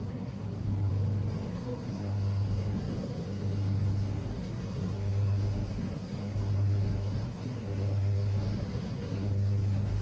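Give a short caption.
V-S45 cable granulator running.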